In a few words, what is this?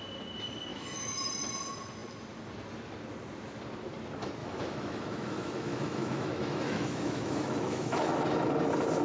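train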